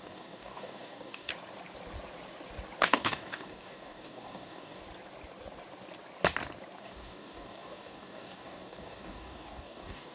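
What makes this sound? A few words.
stream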